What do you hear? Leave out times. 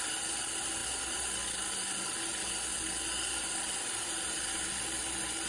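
Handheld electric core drill running steadily, its diamond core bit grinding dry into granite, with compressed air hissing from a blow gun that clears the stone dust from the cut.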